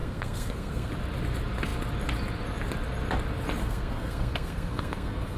432台灣台中市大肚區頂街里 - Outside the station
Outside the station, Footsteps